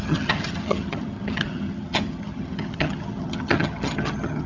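Scattered light clicks and taps, irregular, a few a second, from hands handling a tape measure and pencil while marking a white profile, over a steady low hum.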